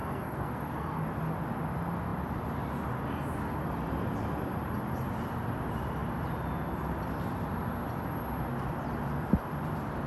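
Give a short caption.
Aerial tram haul ropes running over the station sheaves as a cabin pulls away, over a steady outdoor hiss.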